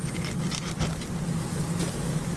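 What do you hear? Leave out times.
Thick tomahawk and T-bone steaks sizzling on a hot grill grate over live fire: a steady sizzle with scattered sharp pops and crackles, over a steady low hum.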